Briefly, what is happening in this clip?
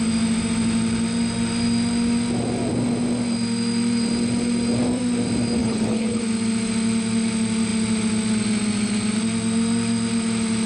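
Drone's electric motors and propellers whirring: a steady, loud whine made of several tones.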